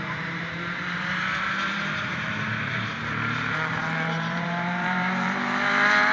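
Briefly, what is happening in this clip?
Race car engines accelerating on a circuit, the engine note rising in pitch as they pull through the gears.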